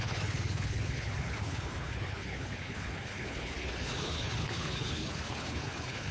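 Street traffic rumble, a low steady drone of passing vehicles that swells to its loudest about half a second in.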